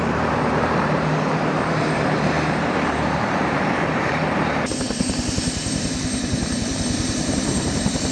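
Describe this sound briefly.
Military helicopter turboshaft engines running.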